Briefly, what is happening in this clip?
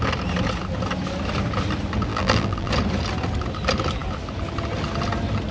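Street ambience: a steady hum of traffic with a faint wavering tone, and scattered short clicks and crunches throughout, in keeping with footsteps on a dirt and gravel roadside.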